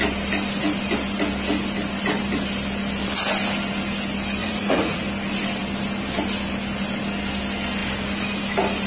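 Chickpeas deep-frying in hot oil in a kadhai, a steady sizzle, with a few sharp clinks of a wire skimmer against the pan, the loudest about three seconds in.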